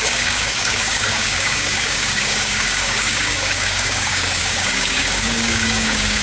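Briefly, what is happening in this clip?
Small rock waterfall of a koi pond, water trickling and splashing steadily into the pond.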